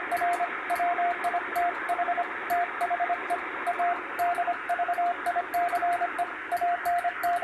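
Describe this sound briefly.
Morse code (CW) on shortwave: a single mid-pitched tone keyed in a fast, unbroken stream of dots and dashes, half buried in a constant hiss of radio band noise.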